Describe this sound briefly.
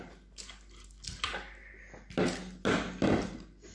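A person chewing and smacking her lips while eating grilled tilapia with her fingers.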